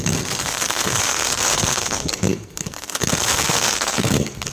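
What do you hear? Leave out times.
A 200-shot consumer firework cake firing in quick succession.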